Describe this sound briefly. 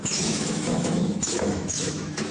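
Wire-cut cookie depositing machine running.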